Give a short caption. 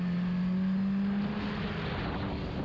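Motorcycle engine running at road speed, its pitch rising and falling again and again as the throttle opens and closes, over a steady rush of wind and road noise.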